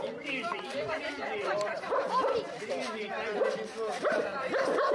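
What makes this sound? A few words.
crowd chatter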